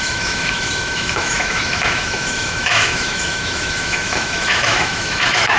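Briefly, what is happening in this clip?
Chisel paring a pine block held in a clamp.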